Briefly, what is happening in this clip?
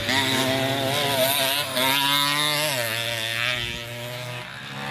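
50cc two-stroke youth motocross bikes racing on a dirt track, engines revving up and down repeatedly as the riders accelerate and shift, over a steadier low engine drone.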